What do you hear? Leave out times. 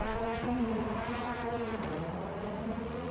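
Ford Fiesta rally car's engine revving up and down over and over under hard throttle as it drifts, with tyres squealing.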